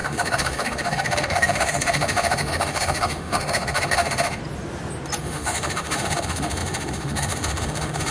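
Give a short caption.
Diamond file rasping back and forth across the tip of a boring-bar cutter, rounding a small radius onto the cutting edge so the tool stops chattering.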